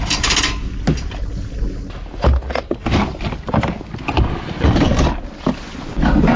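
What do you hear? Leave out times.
Handling noises at a motorhome's service hatch: a string of knocks and thumps from a hose and camper fittings being moved, with a few short bursts of hiss over a steady low rumble.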